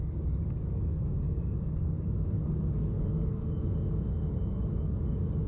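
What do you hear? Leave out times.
Cabin noise of an Embraer 175's GE CF34-8E turbofan engines at takeoff: a steady low rumble.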